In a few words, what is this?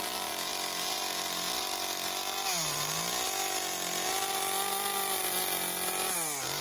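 chainsaw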